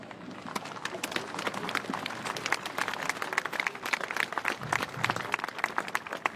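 Seated crowd applauding: many hands clapping, starting about half a second in, building to a dense patter and dying down near the end.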